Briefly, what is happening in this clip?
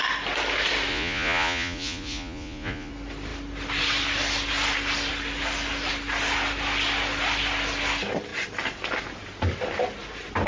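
Spray-bottle squirts and a cloth wiping over a foam play mat, heard as patches of hiss over a steady low hum.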